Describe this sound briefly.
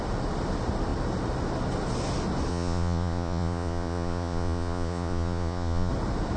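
Steady car cabin noise while driving on a snow-covered road.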